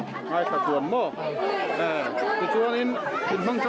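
Speech only: a woman talking into a handheld microphone, with people chattering around her.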